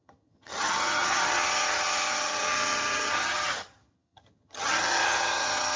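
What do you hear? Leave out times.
Bosch UniversalHammer 18V cordless SDS-plus rotary hammer chipping tile and mortar in short, choppy bursts.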